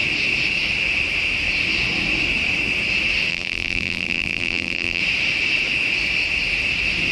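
Steady, high-pitched chorus of night crickets chirping continuously.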